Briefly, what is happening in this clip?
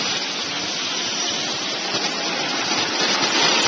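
Go-kart engines running around an indoor track, a continuous engine drone that swells and eases in loudness as the karts come round and move away.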